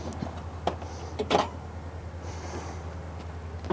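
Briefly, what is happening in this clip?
A few sharp clicks and knocks, as from the Toyota Tacoma's hood being unlatched and raised, over a low steady hum.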